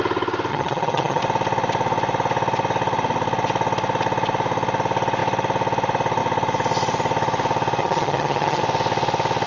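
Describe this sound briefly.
A small engine running at a steady speed, without a pause.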